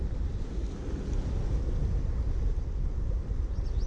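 Wind buffeting the microphone over the steady rush of a flowing stream, with a short run of high chirps near the end.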